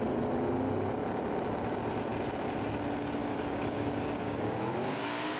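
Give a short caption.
Two drag-racing Ford Mustangs, one a twin-turbocharged Coyote V8, are staged at the line with their engines held at a steady raised rpm and a thin, steady high whine above them.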